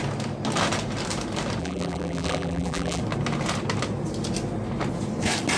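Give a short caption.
Sushi counter work sounds: scattered light clicks and knocks of utensils and dishes over a steady background hum.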